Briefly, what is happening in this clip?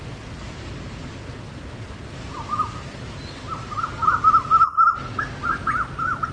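Steady rush of a waterfall.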